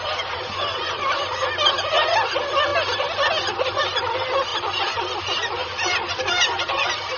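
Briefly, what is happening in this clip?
Nesting colony of black-legged kittiwakes calling, many birds at once in a dense, unbroken chorus of overlapping cries.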